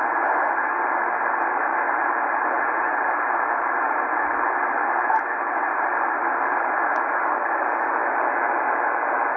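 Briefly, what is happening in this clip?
Steady hiss of static from a Tecsun PL-990x shortwave receiver in lower sideband mode as it is tuned across empty stretches of the 80 m amateur band. The noise is narrowed to a voice-width band by the single sideband filter, and no station comes through.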